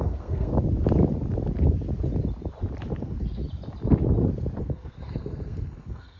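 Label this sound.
footsteps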